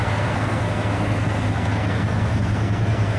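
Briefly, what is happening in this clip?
Diesel semi-truck engines running at low speed, a steady low drone as tractor units without trailers roll slowly past.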